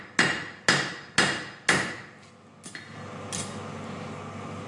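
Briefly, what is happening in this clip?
Steady hum of a coal forge's air blower while the steel heats.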